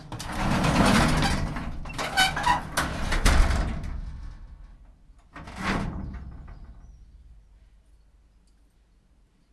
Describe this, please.
Sound effects > Objects / House appliances
Garage door close
Closing a metal garage door. Recorded with Zoom H1.
bang, close, closing, Dare2025-06A, garage-door, metal-door, shutting, slam